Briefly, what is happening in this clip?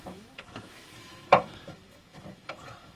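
Scattered knocks, clicks and rubbing of hands working on the Land Rover's exhaust downpipe where it has come off the manifold.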